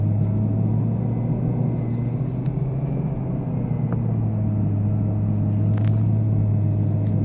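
Car running and rolling along, heard from inside the cabin: a steady low drone with a faint higher tone that dips and rises slightly. A few faint clicks.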